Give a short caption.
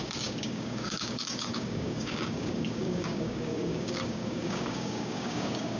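Pringles crisps being bitten and chewed.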